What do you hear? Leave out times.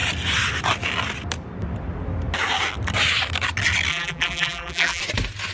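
Protective plastic film being peeled off a new car and crumpled in the hands, crinkling and rustling in repeated bursts.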